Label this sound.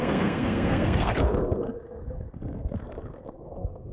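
ocean wave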